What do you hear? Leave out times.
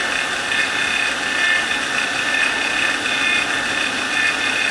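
Hot-air rework gun blowing steadily over a circuit board to reflow solder: a constant whirring hiss of fan and air with a faint steady whine.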